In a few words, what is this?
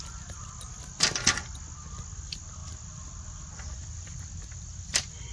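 bamboo slats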